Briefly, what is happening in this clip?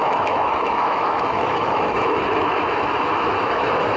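Steady rolling noise of a model railway coach running along the track, heard from a camera riding on the coach.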